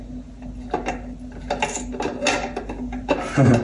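Light metallic clicks and scrapes of a wrench and crank tool being worked against a bicycle crankset held in a vise, a handful of separate clicks with a louder knock about three and a half seconds in.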